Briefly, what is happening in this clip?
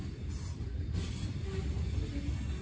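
Freight cars of a Norfolk Southern train rolling steadily past: boxcars, covered hoppers, tank cars and autoracks, with a continuous low rumble of steel wheels on rail. A high hiss and squeal from the wheels comes and goes over the rumble.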